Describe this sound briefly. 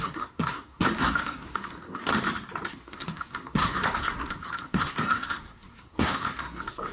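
Gloved punches landing on an Everlast heavy bag in an irregular string of about a dozen hits, with the bag's metal hanging hardware jingling each time it is struck and swings.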